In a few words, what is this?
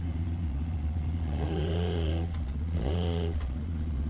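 UTV engine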